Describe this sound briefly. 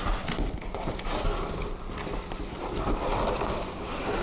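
Cardboard shipping box being opened and handled: flaps pulled back and cardboard scraping and rustling, with scattered clicks and taps throughout.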